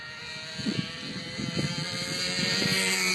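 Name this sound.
model airplane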